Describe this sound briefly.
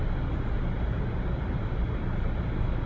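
Steady rushing background noise with a strong low rumble and no distinct events.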